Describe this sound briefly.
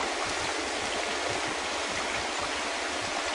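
Steady rain falling, with many small drop ticks scattered through it.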